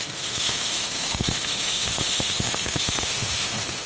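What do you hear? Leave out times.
Sunflower seed shelling machine running, seeds rattling through it as they are husked in a loud, dense clatter of fine clicks.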